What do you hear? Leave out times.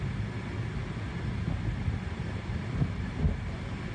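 Automatic car wash heard from inside the car: a steady low rumble of the wash machinery and spraying water.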